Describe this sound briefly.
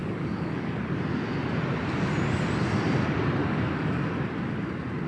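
Steady low rumble of strong wind buffeting the tent.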